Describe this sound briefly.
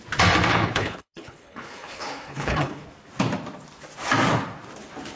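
Kitchen cupboard doors and a fridge door being opened and banged shut.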